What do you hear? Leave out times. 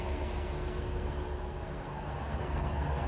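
Street tram running along its track.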